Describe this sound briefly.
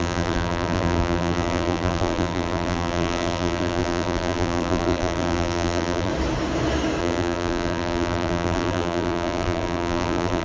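Freight train of enclosed autorack cars rolling past close by: a steady rumble of wheels on rail with a steady ringing tone held through it.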